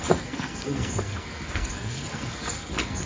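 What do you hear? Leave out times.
Irregular footsteps on a gravel and stone path.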